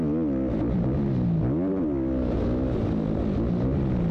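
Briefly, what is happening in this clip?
Motocross dirt bike engine recorded from an on-board camera, very loud and close, its pitch climbing and falling over and over as the rider works the throttle and gears around the track.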